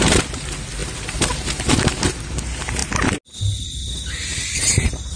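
Rustling and crackling of dry grass, net and cloth as a freshly caught quail is handled by hand, with a few sharp scuffles. About two-thirds of the way through the sound cuts, and a steady high-pitched tone with hiss follows.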